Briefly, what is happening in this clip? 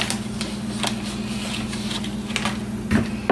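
Light, irregular taps and clicks of a small glass bowl knocking against a plastic zip-top bag as dry ingredients are tipped in.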